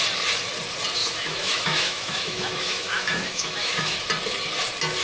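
A wooden spatula stirring onions and tomato frying in a pan, scraping across the pan in repeated irregular strokes over a steady sizzle.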